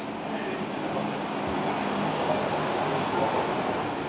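A low, steady engine-like drone that swells slightly in the middle and eases off near the end.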